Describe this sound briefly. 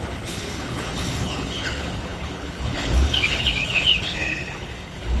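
Caged green parakeet giving short, high chirps and warbling whistles in a few separate bursts, ending with a quick up-and-down whistle.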